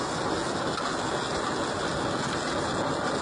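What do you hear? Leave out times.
Tractor-driven pumpkin seed harvester running steadily. Its drum crushes the pumpkins fed into it, over the hum of the tractor engine.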